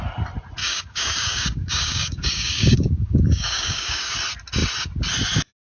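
Aerosol can of brake cleaner hissing in a run of short spray bursts, each a second or less, with brief gaps between. The sound cuts off suddenly near the end.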